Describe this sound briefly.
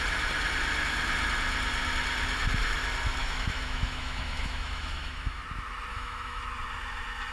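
Mobile crane's engine running steadily.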